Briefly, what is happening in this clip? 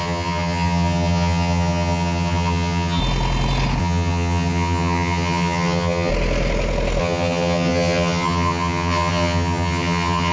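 Diesel engine of a JCB 3DX backhoe loader running steadily with the machine stuck in mud.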